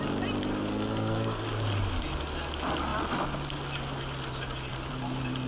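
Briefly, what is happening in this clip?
Vehicle engine running while driving on a rain-wet road, heard from inside the cab, with a steady hiss from the tyres on wet pavement.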